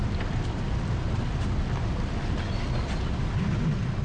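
Outboard motor running steadily at low speed, held in reverse against the anchor, a constant low rumble. A few faint ticks ride over it as the cast net's line is hauled in.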